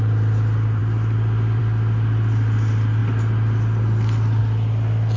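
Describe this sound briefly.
A steady low hum that does not change, with faint rustling and a few light ticks from a cat moving through tall grass.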